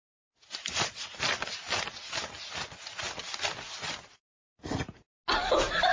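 A stack of paper banknotes being flicked through by hand while counted, a quick run of crisp papery riffles. Near the end a louder run of short high-pitched squeaks or cries comes in.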